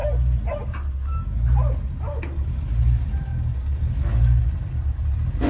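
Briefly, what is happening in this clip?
Car engine running.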